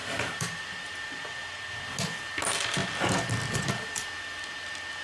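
Plastic K'nex pieces clicking and clattering as they are handled and snapped together: two clicks near the start, then a burst of clicks and rattling in the middle, the loudest about two and a half seconds in.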